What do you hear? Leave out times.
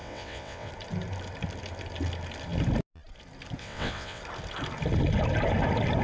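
Scuba diver's breathing underwater.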